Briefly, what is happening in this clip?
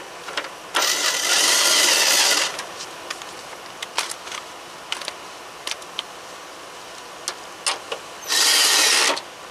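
Cordless drill driving in the mounting bolts of a new mower-deck blade spindle. It runs in about nine short bursts.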